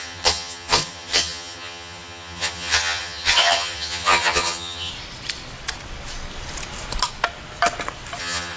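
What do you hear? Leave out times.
Firewood being split into kindling on a wooden chopping block.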